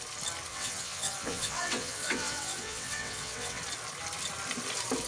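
Corned beef frying with garlic in a pan, crackling and sizzling steadily, with a spatula scraping and knocking against the pan a few times as it is stirred.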